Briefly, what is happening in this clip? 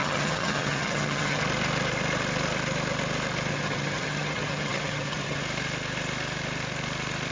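Rotakt walk-behind petrol lawn mower running steadily while cutting through tall grass.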